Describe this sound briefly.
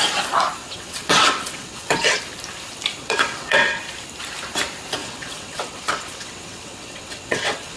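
Wooden spoon stirring chunks of raw chicken gizzard around a ceramic-coated pot, with irregular scrapes and light knocks against the pot.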